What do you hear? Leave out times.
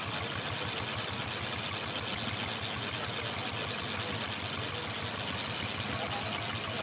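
Small open-mounted boat engine running steadily under way, with a fast, even beat.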